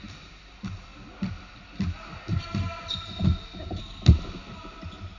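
Irregular thumps of running feet and a dribbled basketball on a hardwood gym floor, growing denser and louder, with the loudest thump about four seconds in. Short high sneaker squeaks come now and then.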